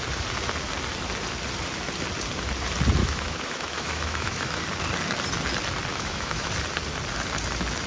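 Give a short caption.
Steady rain falling on wet paving, an even hiss with scattered drop clicks.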